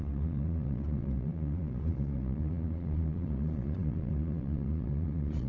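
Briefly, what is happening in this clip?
Airbus A320 jet engines at takeoff thrust heard from inside the cabin.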